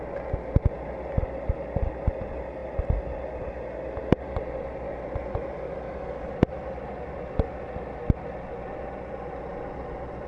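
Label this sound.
aquarium pump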